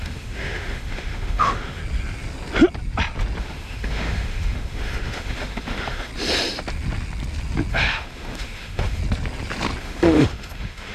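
Full-suspension mountain bike (Evil Wreckoning LB) descending a dirt and rock trail at speed: a steady low rumble of tyres rolling and air rushing past the helmet camera, broken by frequent short knocks and rattles from the bike over roots and rocks, the sharpest about two and a half seconds in.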